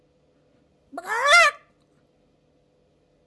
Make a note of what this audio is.
Imitation of chicken squawk, cluck, scream sound made by my face.